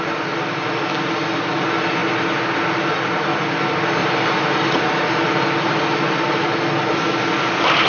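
Cotton mill machinery running with a steady, dense drone that does not change.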